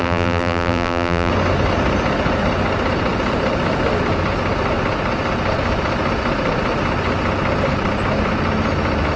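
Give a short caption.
Steady city-bus engine and street-traffic noise heard from the open top deck of a tour bus.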